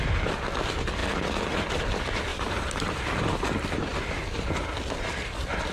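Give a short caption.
Mountain bike riding over muddy, snowy singletrack: a steady rumble of tyres and trail noise with many small clicks and rattles from the bike.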